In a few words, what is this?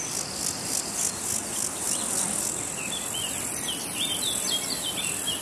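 insects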